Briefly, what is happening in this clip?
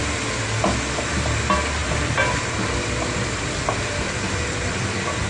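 Wooden spoon stirring chopped tomatoes and onions as they fry in oil in a pot, over a steady sizzle, with a few knocks of the spoon against the pot.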